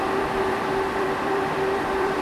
Unitop Optima ul.Struga, Łódź, Polska - Candy Factory - Unitop Optima
sound record on Struga street, behind the fence of factory